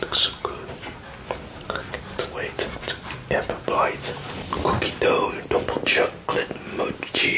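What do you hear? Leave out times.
Close-miked whispering, broken often by short sharp clicks.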